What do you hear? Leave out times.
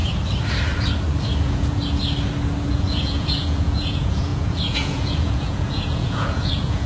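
Small birds chirping faintly and repeatedly over a steady low background rumble.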